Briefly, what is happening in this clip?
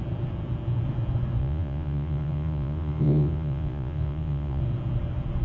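A steady low rumble outdoors.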